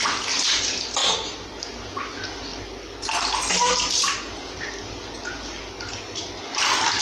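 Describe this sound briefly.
Water being poured and splashed over a baby's head and face during a bath, in several short splashing bursts with quieter gaps between them.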